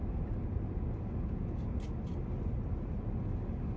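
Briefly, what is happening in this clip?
Steady cabin noise of an Airbus A380 airliner in cruise.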